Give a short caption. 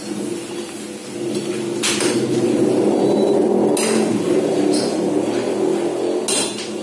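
Clinks and knocks of a stainless steel cooking pot and kitchenware as spinach is pushed into the pot by hand.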